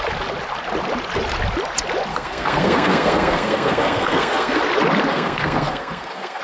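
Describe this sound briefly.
River water rushing and splashing around an open canoe in a shallow riffle, with paddle strokes in the water.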